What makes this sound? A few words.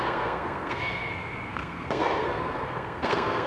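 tennis ball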